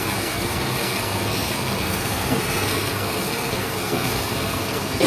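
Mushroom curry simmering and sizzling in a non-stick wok, a steady hiss as sliced button mushrooms go in and are stirred. Near the end come two short, loud sounds about half a second apart.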